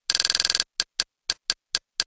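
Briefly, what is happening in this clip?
Kodi menu navigation sounds.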